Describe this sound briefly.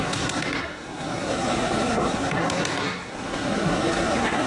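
Wooden stool legs and cross-pieces knocked and tapped together as the joints are fitted, a few separate knocks over a steady background drone.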